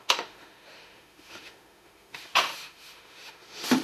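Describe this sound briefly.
Thin clear plastic cover lenses for a welding helmet being handled and unwrapped, crinkling and rustling in long irregular stretches. It opens with a few separate clicks and taps.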